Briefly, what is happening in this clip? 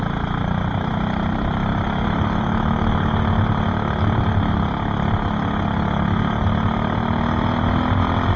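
Racing kart engine heard from the driver's seat, pulling at speed with its note climbing steadily, holding high.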